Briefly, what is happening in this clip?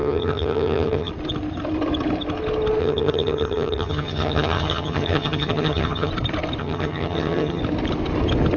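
Mountain bike coasting down a dirt trail: tyre and wind rumble with the fast ticking of the rear hub's freewheel.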